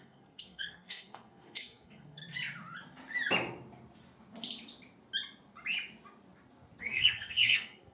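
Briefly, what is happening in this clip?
A cockatiel's first singing: bursts of short chirps, whistles and squawks.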